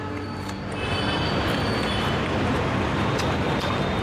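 Steady noise of a passing vehicle on a nearby road, growing louder about a second in, with a faint high whine. A couple of sharp light clicks come near the end.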